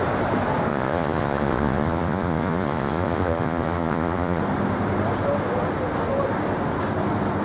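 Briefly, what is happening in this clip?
Steady city traffic noise.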